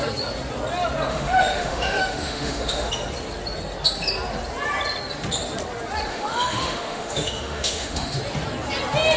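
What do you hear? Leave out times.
A basketball bouncing on a hardwood gym floor, with sharp knocks and shoe squeaks, under the voices of players and spectators.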